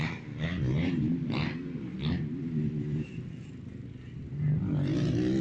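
Pit bike's small single-cylinder engine running at low revs, then revved up and held higher from about four and a half seconds in, its pitch wavering as the throttle is worked.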